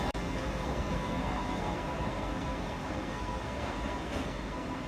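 Diesel locomotive running alone along a station platform, its engine sound steady as it draws away.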